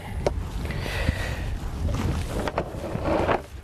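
A cast net being gathered and loaded for a throw: light rustles and a few faint clicks from the monofilament mesh and its lead line, over a steady low rumble of wind on the microphone.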